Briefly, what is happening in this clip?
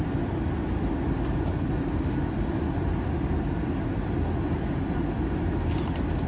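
Steady low roar inside an airliner's passenger cabin, jet engine and airflow noise heard at a window seat, while the plane descends toward landing.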